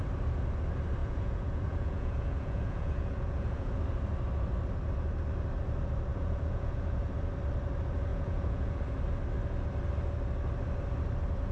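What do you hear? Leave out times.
Volvo semi truck driving at a steady pace: a constant low engine and road drone with a steady mid-pitched hum over it, unchanging throughout.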